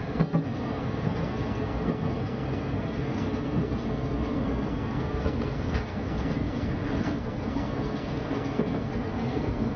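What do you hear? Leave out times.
KiHa 31 diesel railcar under way: its diesel engine drones steadily while the wheels click now and then over rail joints.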